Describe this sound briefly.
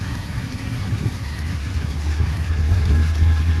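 Thunderstorm.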